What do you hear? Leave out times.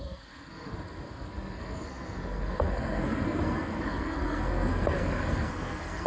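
A passing vehicle.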